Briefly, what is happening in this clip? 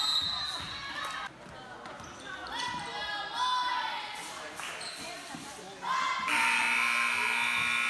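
A basketball bouncing on a hardwood gym floor amid voices that echo in the hall.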